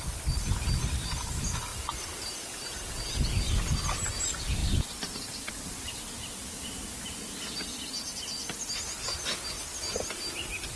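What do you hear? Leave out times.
Outdoor ambience.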